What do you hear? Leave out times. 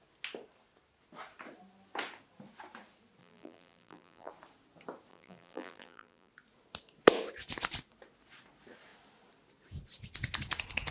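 Hands working briskly over a person's bare arm in a massage.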